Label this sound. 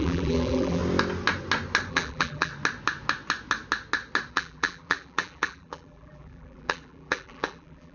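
hammer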